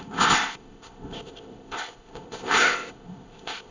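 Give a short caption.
Irregular metallic clicks and knocks of small screws and nuts being handled and fitted by hand around the rim of two metal pot lids.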